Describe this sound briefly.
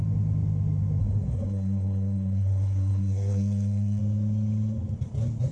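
12-valve VR6 engine with a Holset turbo and open downpipe, heard from inside the cabin while driving. The engine note climbs and falls back several times with the revs and gear changes, and a faint turbo whistle rises with it.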